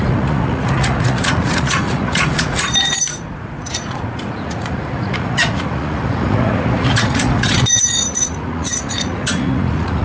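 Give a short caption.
A small metal hand tool clicking, tapping and scraping against a child's bicycle.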